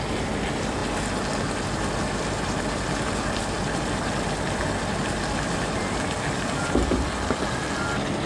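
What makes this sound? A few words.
frying pan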